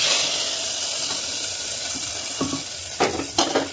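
A hot mustard-oil tempering (tadka) of cumin and dried red chilli sizzling. The sizzle starts suddenly and fades slowly, with a few short clinks of a utensil against the pan in the second half.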